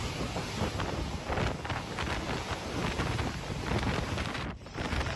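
Storm wind blasting the microphone, mixed with the rush of waves breaking over a seawall. The sound drops briefly near the end before the rush resumes.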